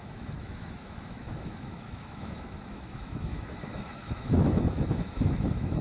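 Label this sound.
steam locomotive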